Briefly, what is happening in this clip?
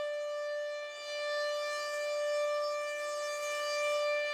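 Super Sirex outdoor warning siren sounding a steady, unwavering tone with strong overtones.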